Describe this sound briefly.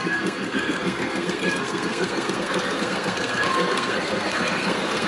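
Lionel O gauge Polar Express passenger cars rolling past on three-rail track, the wheels clattering in a quick, even rhythm.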